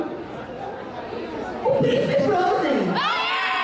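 Crowd chatter in a large hall, then about three seconds in a loud, very high-pitched excited scream that sweeps sharply upward and is held.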